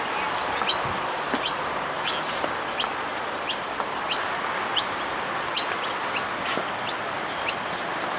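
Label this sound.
bird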